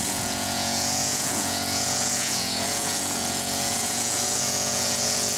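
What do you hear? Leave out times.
Husqvarna 324L four-stroke string trimmer running at high throttle, its spinning line whining as it cuts grass along edging stones, with the engine note wavering a little under load.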